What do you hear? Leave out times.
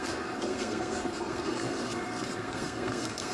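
A utensil stirring thick semolina batter in a stainless steel bowl.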